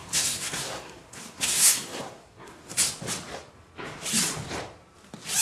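A karate gi snapping and swishing with each punch, block and step of a kata, in short sharp bursts at uneven spacing, about one a second.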